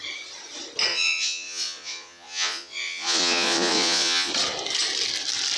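Unpacking noises: a few light clinks of small loose parts about half a second in, then crinkling of a clear plastic bag as it is lifted out of a cardboard box.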